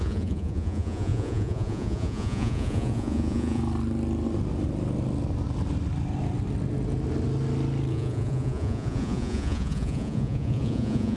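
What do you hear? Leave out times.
A long line of motorcycles, mostly large touring bikes, running past at low speed one after another, their engines overlapping in a continuous low rumble, with a few rising revs as riders accelerate.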